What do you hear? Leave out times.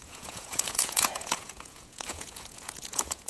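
Newly lit twig fire crackling with frequent sharp pops, mixed with the rustle and snap of dry sticks being fed in by hand.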